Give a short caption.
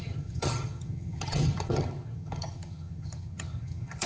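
Scattered knocks, clicks and a few heavy thuds, irregularly spaced, over a steady low hum.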